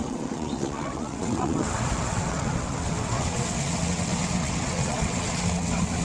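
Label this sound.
truck engine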